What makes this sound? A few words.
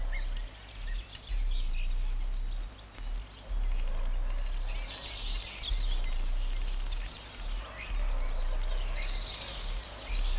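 bird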